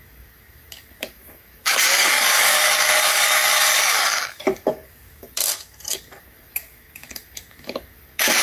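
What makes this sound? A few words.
cordless drill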